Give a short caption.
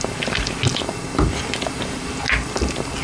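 Utensil stirring in a large steel pot on a gas stove, knocking against the pot in irregular clicks and knocks.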